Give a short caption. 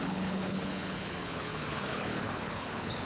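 A convoy of vans, motor scooters and motorcycles driving past one after another, engines running over tyre noise on the road.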